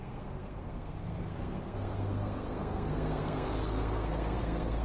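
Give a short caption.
Engine of a large road vehicle running close by, growing gradually louder.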